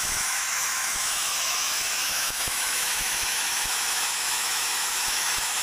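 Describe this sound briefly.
Handheld electric drill spinning a sanding pad against a carved wooden door: a steady motor whine over the hiss of the abrasive on the wood, its pitch wavering slightly now and then as the pad bears on the surface.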